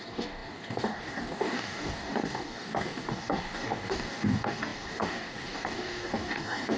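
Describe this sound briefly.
Onboard running sound of a JR 211 series 5000 electric train car.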